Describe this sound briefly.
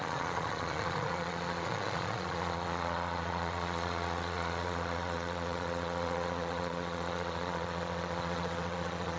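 KiHa 40 diesel railcar running, its diesel engine giving a steady low hum with a faint whine above it.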